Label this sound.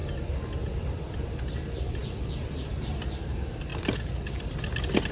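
ambience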